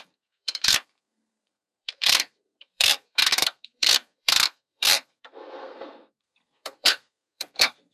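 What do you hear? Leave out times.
Small magnetic balls clicking and snapping together in quick runs of sharp metallic clacks.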